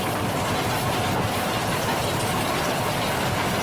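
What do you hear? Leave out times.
Ore-processing plant machinery running, crusher, screens and belt conveyors, as a steady, unbroken mechanical clatter and rumble with a faint steady whine.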